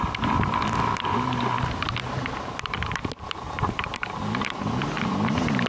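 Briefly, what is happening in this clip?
KTM 250 XC two-stroke dirt bike engine revving up and down, its pitch rising and falling with the throttle, with many sharp ticks scattered throughout.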